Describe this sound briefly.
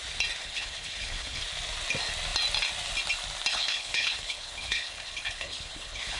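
Pigeon halves sizzling as they brown in oil in an enamelled cast-iron cocotte, a steady frying hiss.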